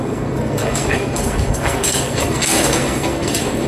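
Ceiling-mounted electric fan heater running with a steady low hum, set high and blowing heat. Light scattered clicks and one short clatter about two and a half seconds in.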